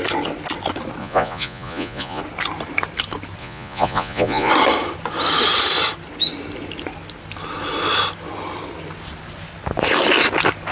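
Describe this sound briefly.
A man eating soup, rice and boiled pork up close to the microphone: chewing and biting.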